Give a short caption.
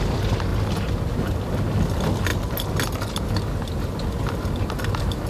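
Car driving slowly over a gravel dirt road, heard from inside the cabin: a steady low rumble from the engine and tyres, with frequent small clicks and rattles as stones crunch under the wheels.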